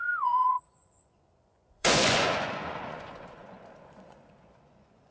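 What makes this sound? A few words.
rifle shot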